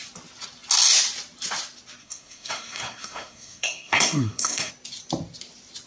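Handling a Leatherman multitool: rustling and scraping as it is fetched, with one louder scrape about a second in, then small clicks and knocks as it is worked open in the hands, over a faint steady hum.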